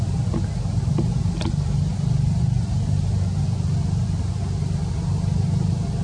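Steady low rumble of a running engine, with a few short faint clicks in the first two seconds.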